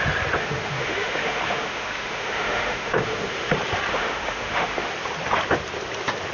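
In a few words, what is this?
whale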